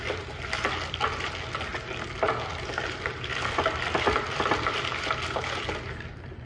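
Ice cubes clinking and rattling against the glass of a mason jar as a wooden spoon stirs them round in the tea: a dense run of small clicks that dies down near the end.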